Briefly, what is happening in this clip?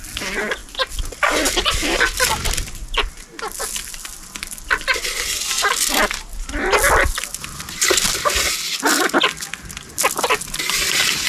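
Chickens clucking on and off in short, irregular calls.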